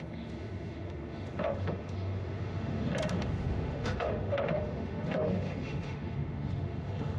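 Ratchet wrench with a 1-1/16 socket on a long extension turning a new anode rod into an RV water heater tank: a handful of sharp metal clicks and clinks from the ratchet and socket, spaced irregularly.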